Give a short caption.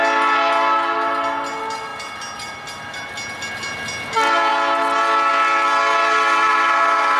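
A Canadian Pacific EMD F-unit diesel locomotive's multi-chime air horn sounds three long blasts as the train approaches.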